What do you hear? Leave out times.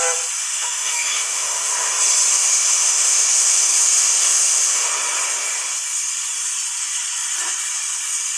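Model steam locomotive sound decoder (YouChoos Zimo sound in a Hornby A4 Kingfisher) playing through its small speaker.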